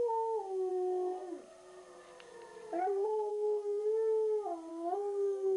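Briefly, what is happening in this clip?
Alaskan malamute howling along with a recording of wolves howling: three long howls, each mostly holding one pitch with a few dips and slides.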